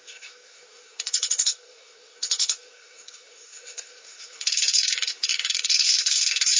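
Rapid mechanical clicking from hand work on a car AC compressor: two short bursts about one and two and a half seconds in, then a longer run of fast clicking clatter lasting about three seconds near the end.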